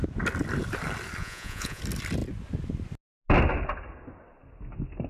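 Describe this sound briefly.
A vintage Sears portable record player and its vinyl 45s being smashed with a wooden mallet: repeated blows, with plastic and vinyl cracking and breaking apart.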